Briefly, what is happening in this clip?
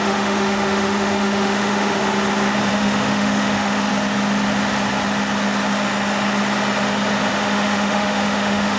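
Engine of the hoist lifting a boat out of the water, running steadily with a constant hum.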